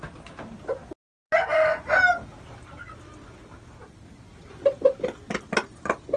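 Game rooster giving a short, loud crow about a second in, right after a brief dropout in the sound. Later comes a quick run of short clucks and sharp beak taps as it pecks feed off the dirt floor.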